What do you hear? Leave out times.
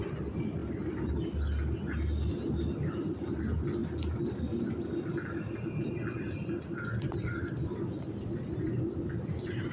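Steady high-pitched insect chorus.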